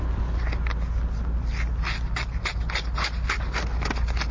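Herbertz 585518 knife blade slicing through a sheet of paper held in the hand: a few single strokes, then from about two seconds in a quick run of short strokes, about four a second. This is a paper-cut test of the edge after chopping work.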